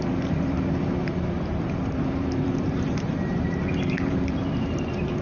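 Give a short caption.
A cat eating wet food from a metal plate: small wet clicks of chewing and lapping, over a steady low mechanical hum.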